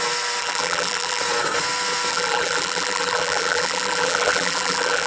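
Surgical implant motor and handpiece turning a 4.7 mm implant drill at low speed as it cuts into an artificial jaw model. It makes a steady whine whose pitch sags briefly a few times.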